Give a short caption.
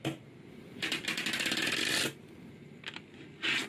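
Small magnetic metal balls click rapidly against one another as a strand of them snaps into place. A few short swishes follow.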